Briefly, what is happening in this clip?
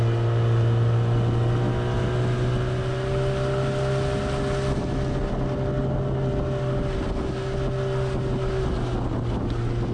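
Boat's outboard motor running steadily under way, with wind buffeting the microphone.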